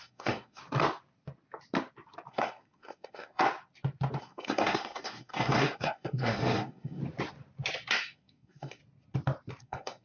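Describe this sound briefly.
A cardboard trading-card hobby box and its foil-wrapped packs being torn open by hand: irregular rips, crinkles and rustles of cardboard and wrapper.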